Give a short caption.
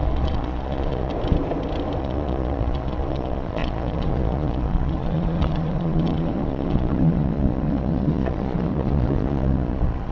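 Wind rushing over the microphone of a moving bicycle, steady throughout, with a few light clicks and rattles.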